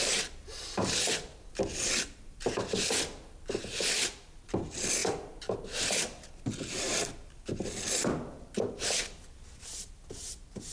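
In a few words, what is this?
sanding block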